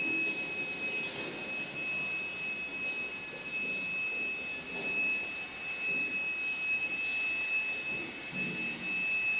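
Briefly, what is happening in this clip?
A steady high-pitched whine with a fainter higher overtone, over a low murmur of distant voices.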